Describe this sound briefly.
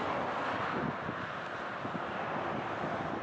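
SMART Nippon Sharyo diesel multiple unit approaching, its engine and wheel rumble mixed with road traffic noise.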